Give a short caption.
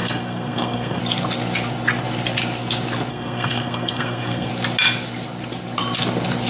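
Metal utensil clinking and scraping against ceramic plates while food is scooped up: scattered light clicks.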